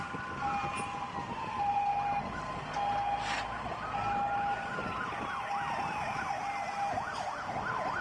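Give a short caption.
Several fire engine sirens sounding together as a convoy of fire trucks passes, fast yelping warbles overlapping slow rising-and-falling wails.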